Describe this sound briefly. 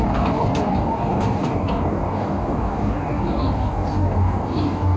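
Steady low rumbling background noise, with a few faint, short high chirps or ticks.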